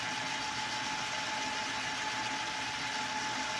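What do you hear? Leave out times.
Small lathe running with a steady whine while a cutting tool turns a brass crown-wheel blank.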